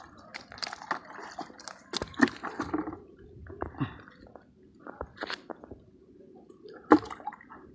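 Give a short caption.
Hands sorting a heap of freshly caught wet fish tangled in a fishing net with dry leaves: irregular rustles, wet handling noises and clicks in scattered bursts.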